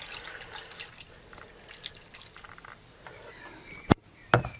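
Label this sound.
pouring liquid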